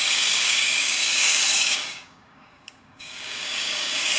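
Compressed air hissing from a blow gun through a tractor's A/C line, pushing the old flush solvent out of the system. The air cuts off about two seconds in, there is a small click, and the hiss builds back up about a second later.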